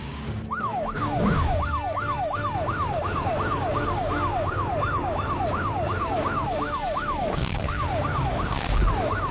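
Police siren in a fast yelp, its pitch sweeping up and down about three times a second, starting about half a second in. Under it is a steady low vehicle-engine rumble.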